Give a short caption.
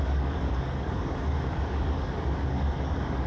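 Steady cabin noise of an airliner taxiing on the ground: a deep, continuous rumble from the engines at low power and the wheels rolling over the taxiway, with a fainter hum over it.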